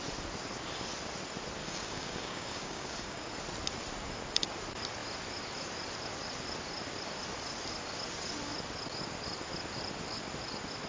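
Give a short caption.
Insects singing.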